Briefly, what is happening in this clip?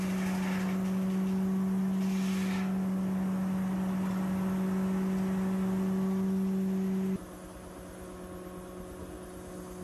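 Steam-engine-driven sawmill running.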